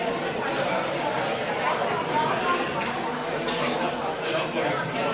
Charles-Eames-Straße, Weil am Rhein, Deutschland - Vitra - Inside
Innenaufnahme in Café
Weil am Rhein, Germany, 5 May 2019, ~12:00